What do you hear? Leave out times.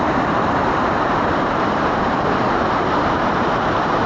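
Steady rush of a flooded river pouring over rapids and a low dam spillway.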